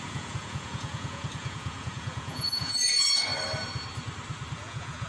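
Yanmar YH850 combine harvester's diesel engine running with a rapid, even pulse as the machine travels on its crawler tracks. A brief high-pitched squeal cuts in about three seconds in.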